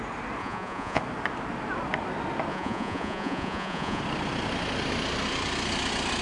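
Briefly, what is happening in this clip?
A car approaching on the road and drawing up to the closed crossing.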